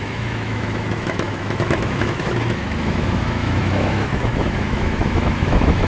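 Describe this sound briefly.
Motorcycle pulling away and accelerating.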